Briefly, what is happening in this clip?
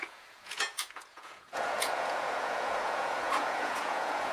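Steady rushing air from a hot-air rework station's blower.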